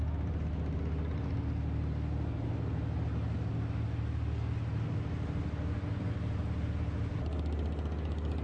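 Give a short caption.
A large engine running with a steady low drone.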